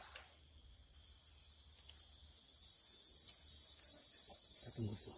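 High, steady chorus of forest insects, swelling louder about two seconds in. A brief rustle at the very start.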